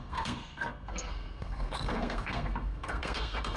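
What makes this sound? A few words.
trailer curtain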